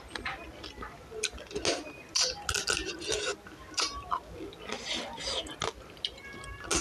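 Close-up eating sounds: irregular sharp wet smacks and clicks of lips and fingers, with chewing, as pieces of eel fish curry are pulled apart by hand and eaten.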